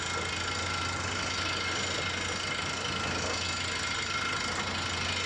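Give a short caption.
Komatsu PC228US LC excavator at work: its diesel engine running under a steady low hum, with a dense grating crunch of the bucket working through gravel and rock.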